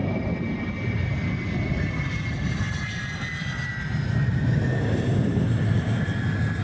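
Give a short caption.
Twin afterburning turbofan engines of MiG-31BM interceptors. First comes loud jet noise with a steady high whine, changing abruptly a few times.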